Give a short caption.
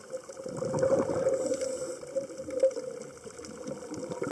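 Scuba breathing heard underwater.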